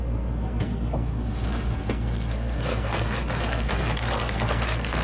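Plastic bag or wrapping crinkling and rustling as an item is unwrapped, starting about one and a half seconds in, over the steady hum of an air conditioner and fans.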